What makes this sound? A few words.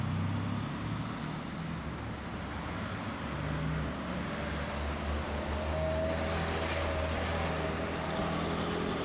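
motorcycle exhaust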